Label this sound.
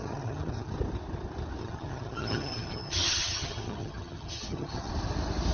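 dump truck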